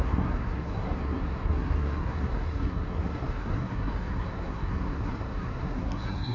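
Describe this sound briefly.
Road traffic on a busy city avenue, a steady low rumble of passing vehicles.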